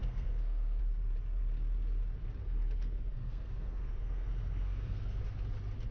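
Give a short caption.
John Deere 6506 tractor's engine running steadily, a low drone heard from inside the cab as the tractor drives.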